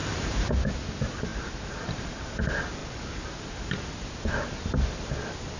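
Scattered dull thumps of a football being kicked during play, about six at irregular intervals, the strongest about half a second in and near two and a half seconds in.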